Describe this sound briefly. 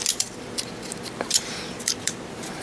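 Metal and carbon-fibre brushless gimbal plates and motor being handled and fitted together by hand: scattered light clicks and taps.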